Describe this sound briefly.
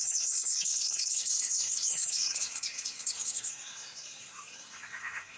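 Wetland birds calling.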